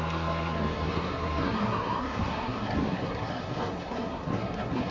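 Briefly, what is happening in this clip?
Wind buffeting the microphone over a steady low engine hum.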